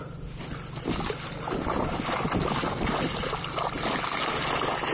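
Water splashing and sloshing as a mesh fish keepnet is lowered into a pond, beginning about half a second in, with irregular knocks from the net being handled.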